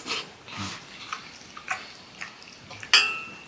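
Soft mouth noises of eating noodles, slurping and chewing. Then a metal fork clinks twice against a metal cooking pot with a short ring, a little over two and a half seconds in and again about half a second later.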